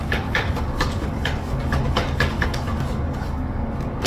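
A deck of oracle cards being shuffled by hand: a string of light card snaps and taps, about two or three a second, thinning out after about three seconds with one last tap near the end.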